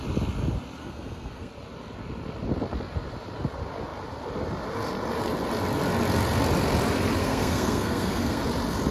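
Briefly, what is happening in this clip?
A field of racing kart engines running on a dirt oval.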